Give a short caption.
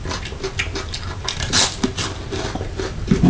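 Close-miked chewing and biting of chole and kulcha bread, with crisp crunches as cucumber slices are bitten.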